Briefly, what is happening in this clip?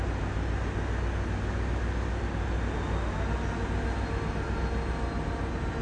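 Tugboat diesel engines running steadily with a low throb.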